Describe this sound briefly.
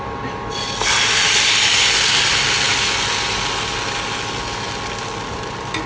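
Pancake batter sizzling as it is ladled into a hot nonstick frying pan on an induction hob.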